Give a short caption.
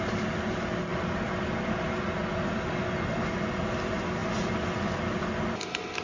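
Saucepan of water boiling on the stove under a steady background hum.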